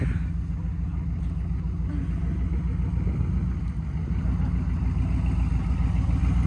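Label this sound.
truck engine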